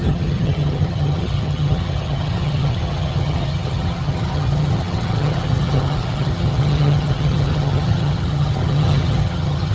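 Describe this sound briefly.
Boat engine running steadily under way, a low even drone, with the wash of water around the hull.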